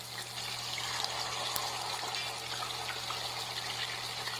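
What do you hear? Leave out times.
Light clicks and handling sounds over a steady low hum while raw chicken is mixed in a metal bowl.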